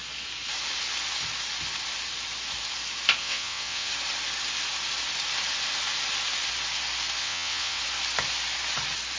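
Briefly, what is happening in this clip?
Food sizzling in a hot frying pan.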